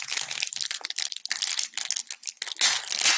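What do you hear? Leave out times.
Foil wrapper of a hockey card pack torn open and crinkled in the hands, a dense crackling rustle.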